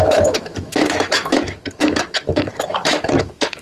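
Brother household sewing machine stitching at a steady speed, stopping about half a second in. A string of irregular clicks and knocks follows as a lock stitch is made at the corner of the seam.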